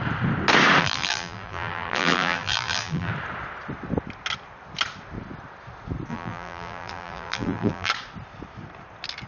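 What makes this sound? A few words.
shotgun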